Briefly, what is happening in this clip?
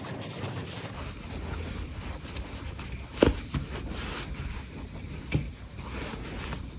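Soft rustling and scraping of giant chunky yarn being pulled through stitches by hand, with a few sharper taps scattered through.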